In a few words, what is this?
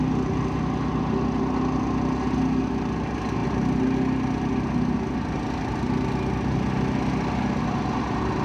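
excavator engine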